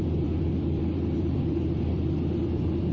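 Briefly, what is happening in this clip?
Steady, loud drone of a jet airliner in flight heard from inside the cabin: engine and airflow noise with a low hum underneath.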